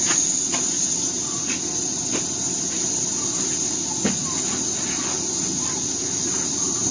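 Steady high-pitched insect chorus, with a few soft ticks and rustles of hands working through a heap of rose petals.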